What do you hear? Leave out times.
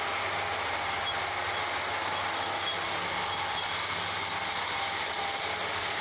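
LGB G-scale model trains running on a garden railway: a steady whirr of their electric motors and wheels rolling over the track.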